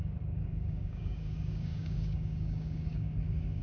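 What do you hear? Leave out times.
Low, steady rumble of a 2012 Mazda 3 rolling slowly, heard from inside the cabin.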